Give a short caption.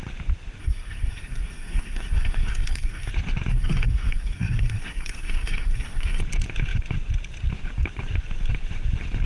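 Mountain bike riding fast down a dirt singletrack: the tyres rumble over the rough ground and the bike rattles and clatters over bumps.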